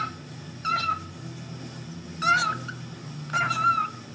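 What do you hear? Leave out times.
Cockatiel saying its learned phrase "good bird" while having its head scratched.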